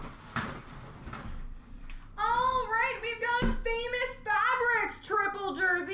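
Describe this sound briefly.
Scattered clicks, scrapes and knocks of a trading-card box being opened by hand, its insert lifted out and a hard plastic card case handled.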